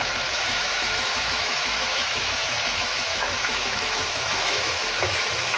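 Ground beef and carrots sizzling steadily in a frying pan as diced potatoes are tipped in and stirred with a spatula, with a few light clicks of the spatula.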